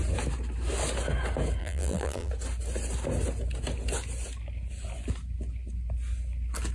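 Irregular light plastic clicks, taps and rustling as a ThinkPad T60 laptop's keyboard and case are handled, with one sharper click about three and a half seconds in.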